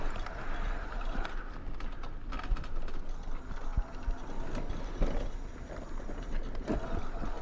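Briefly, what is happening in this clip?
Electric mobility scooter running along a sandy dirt trail: a steady motor hum and the rumble of the tyres, with scattered clicks and rattles from the scooter.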